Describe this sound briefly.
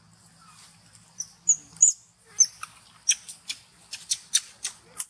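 Macaque squeaks.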